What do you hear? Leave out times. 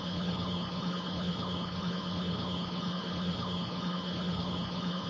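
A steady, unchanging hum over a hiss of noise, with a low drone and a high whine held at one level throughout.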